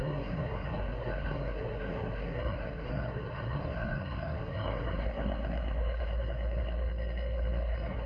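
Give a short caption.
Single-engine light aircraft's piston engine and propeller running steadily, with wind noise over the airframe, on final approach and landing.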